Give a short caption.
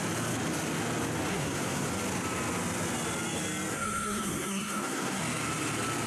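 A pack of racing karts running together on the formation lap, their engines making a steady buzz.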